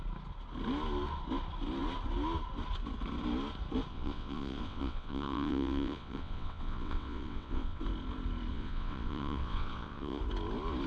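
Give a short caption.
Off-road dirt bike engine being ridden hard, revving up and falling back over and over as the throttle is opened and chopped, over a heavy low rumble.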